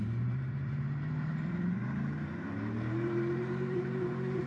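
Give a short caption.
Chevrolet pickup truck's engine, heard from inside the cab, revving up hard.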